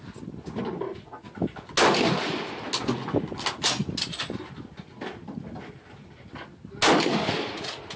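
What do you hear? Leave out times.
Rifle gunfire on a range firing line from more than one shooter: sharp single shots at irregular intervals, some in quick runs and some louder than others, each with an echoing tail.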